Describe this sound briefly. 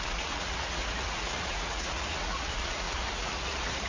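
Steady rain falling on open water, a dense even patter of drops with a steady low rumble underneath.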